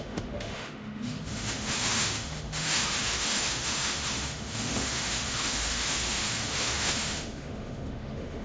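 Thin clear plastic bag crinkling and rustling as it is pulled down off a cooker; the rustling is loudest from about one and a half to seven and a half seconds in.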